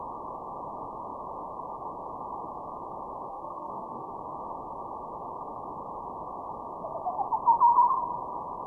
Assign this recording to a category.
Sound effects > Animals